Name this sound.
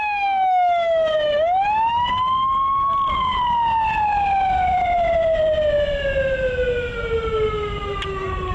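siren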